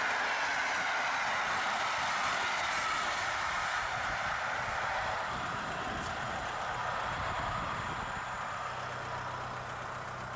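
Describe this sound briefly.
Passenger train coaches rushing past at speed, their wheel-on-rail noise fading away as the train recedes. Later a road vehicle's engine hums steadily.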